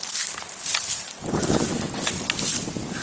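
Footsteps on dry grass and dead leaves: a few light crunches at first, then a denser, continuous rustling from about halfway.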